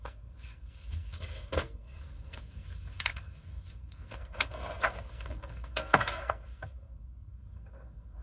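Scattered clicks and knocks as cables are plugged into the back of a desktop computer and its case is handled, over a low steady hum.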